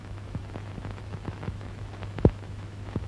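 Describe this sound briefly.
Background noise of an old film soundtrack: a steady low hum with scattered, irregular clicks and crackles.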